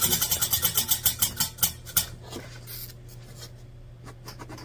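Prize wheel spinning down, its pointer clicking rapidly against the pegs. The clicks slow and spread out, ending in a few spaced clicks about one and a half seconds in as the wheel comes to a stop.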